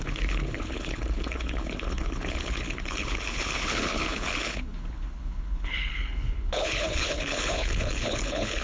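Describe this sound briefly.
A person drinking deliberately noisily.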